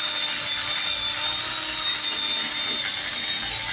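Electric angle grinder running steadily as its brush or abrasive disc scrubs carbon off an engine cylinder head, a constant high whine over a scraping hiss.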